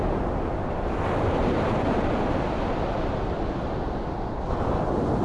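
Sea surf washing onto a sandy beach, with wind. The wash of the waves swells about a second in and again near the end.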